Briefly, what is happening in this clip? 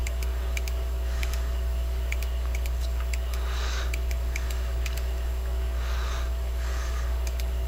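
Computer mouse clicking in scattered single clicks, over a steady low electrical hum.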